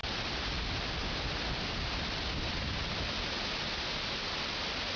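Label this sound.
stream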